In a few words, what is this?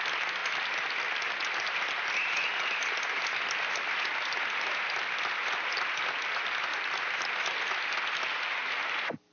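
applause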